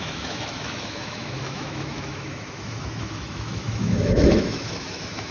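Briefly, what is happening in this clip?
00 gauge model trains running on the layout's track: a steady hiss of motor and wheels with a faint low hum.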